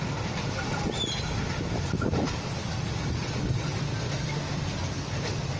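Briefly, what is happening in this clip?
KRL Commuter Line electric multiple-unit train running along the track away from the listener, a steady noise of wheels on rail.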